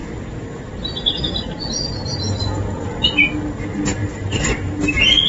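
American Singer canary chirping in short, quiet warbled phrases, with a louder arching note near the end. A few sharp clicks fall in between.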